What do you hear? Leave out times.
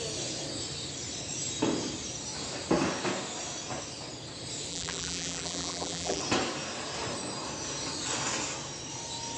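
Steady machine noise from a bakery's flatbread conveyor oven and its extraction hood, with a few sharp metal clanks and knocks spread through and a faint high squeal now and then.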